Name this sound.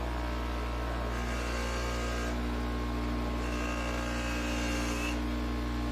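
bench grinder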